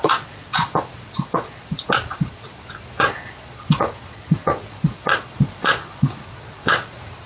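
A stiff plastic cap on a small paint bottle being twisted and worked by hand: a string of about twenty short, sharp clicks, irregularly spaced.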